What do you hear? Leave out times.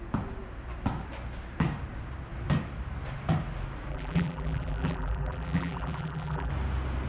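City street ambience: a steady low rumble of traffic.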